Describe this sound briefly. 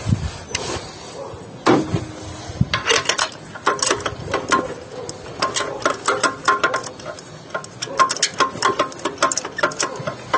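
Socket ratchet clicking in quick runs as spark plugs are unscrewed from the engine's plug wells, with the odd louder knock of the tool against the metal.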